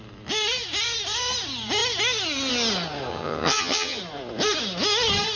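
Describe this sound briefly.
Novarossi .25 nitro engine in an RC truggy screaming on and off the throttle.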